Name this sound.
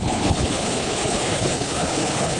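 waterfall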